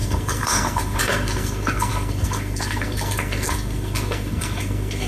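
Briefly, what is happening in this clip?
An American Bully chewing a raw chicken carcass, with scattered crunches of bone.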